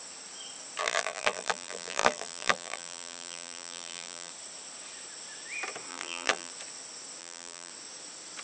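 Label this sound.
RC car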